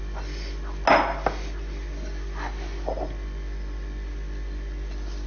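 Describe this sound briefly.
Hands kneading soft, wet dough in a glass bowl, with a few soft squelches.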